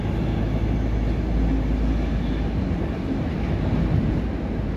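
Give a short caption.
Interior of a Stockholm metro C14 car accelerating away from a station into the tunnel.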